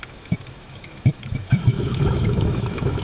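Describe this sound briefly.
Underwater, a scuba diver's regulator breathing close to the microphone.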